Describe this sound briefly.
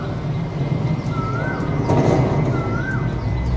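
Garlic-chive omelette frying in oil in an aluminium wok, a soft steady sizzle.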